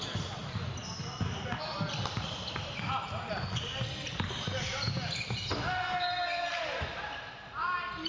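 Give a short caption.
A basketball game in a gym: the ball bouncing on the hardwood court, with indistinct voices of players and spectators throughout.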